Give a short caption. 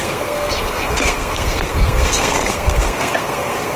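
Japanese tits (Parus minor) coming and going close by: the flutter of their wings as they land and take off, with short, scattered call notes.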